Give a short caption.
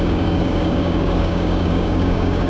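Motorcycle engine running steadily at cruising speed in fourth gear.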